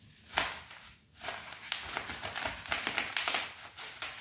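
A sharp knock about half a second in, then plastic packaging rustling and crinkling as it is handled, with many quick crackles for about three seconds.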